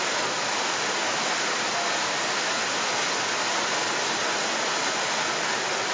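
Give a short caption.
Steady rushing of heavy rain water pouring from overflowing drain pipes.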